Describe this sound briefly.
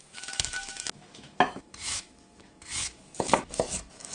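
Tofu strips frying in hot olive oil in a steel pan.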